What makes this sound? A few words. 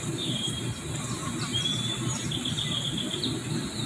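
bird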